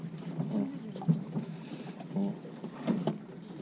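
Fishing boat engine running with a steady low hum, with a few sharp clicks or knocks and brief faint voices further along the boat.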